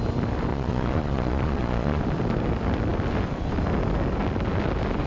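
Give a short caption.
Small camera drone in flight: the steady buzz of its motors and propellers, with wind noise on its microphone.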